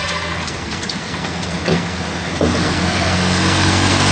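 A motor vehicle engine running with a steady hum that grows louder from a little past halfway, after two sharp clicks.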